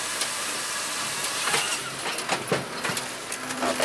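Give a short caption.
Firewood processor at work: its machinery running steadily with knocks and clicks while a log is cut by the circular saw and pushed through the splitting wedge.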